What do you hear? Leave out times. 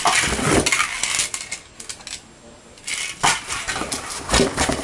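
Metal spray paint cans clinking and knocking against each other as they are handled and moved around, in several separate bursts with short pauses between.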